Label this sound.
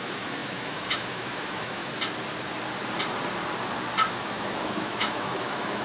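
ticking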